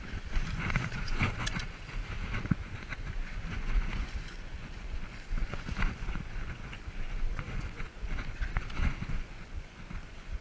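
Mountain bike being ridden along a sandy singletrack trail: wind rumbling on the microphone, with tyre noise and scattered clicks and knocks as the bike rattles over bumps.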